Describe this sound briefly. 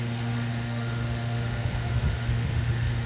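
A steady low hum with fainter steady tones above it, unchanging throughout.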